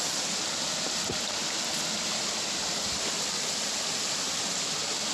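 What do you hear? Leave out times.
Shallow rocky stream running and splashing over rock slabs in a steady rush of water.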